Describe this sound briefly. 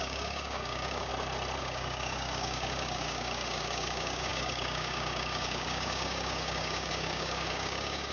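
Farm tractor engine running steadily.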